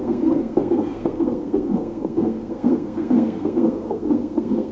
Iglesias CI, Italia - battiti di vita
reparto ostetricia ginecologia S. Barbara - tracciato - Tracce di vita
Iglesias Carbonia-Iglesias, Italy, 6 December 2011